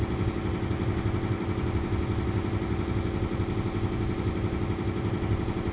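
A steady low machine hum, unchanging throughout, with no distinct knocks or handling noises standing out.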